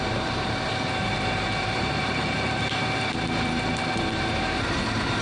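Two-roll rubber mill running with a steady mechanical hum, with a few light clicks about three to four seconds in.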